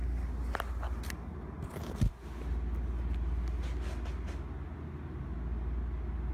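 A steady low hum runs throughout. A couple of sharp clicks come about half a second in, then a single loud thump about two seconds in, followed by a few faint ticks.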